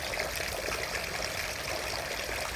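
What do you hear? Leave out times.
Water running steadily from the bronze spout of a stone shrine purification basin (temizuya) into the full basin and spilling over its rim in thin streams.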